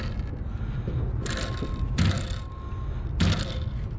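Handling noise at a truck's glass rack: a few short bursts of scraping and rustling with light knocks as tie-down straps and rope are worked around large glass panes, over a steady low rumble.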